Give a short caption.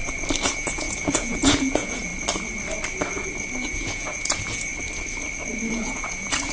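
Close-up eating sounds: a hand squishing and mixing wet duck curry and rice on a plate, with open-mouthed chewing and lip smacks as many short sharp clicks.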